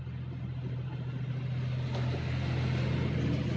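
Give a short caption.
Kirloskar Varsha single-cylinder diesel engine being hand-cranked: a steady whirring spin.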